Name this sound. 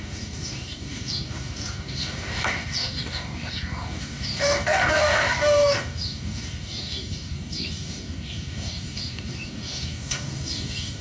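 rooster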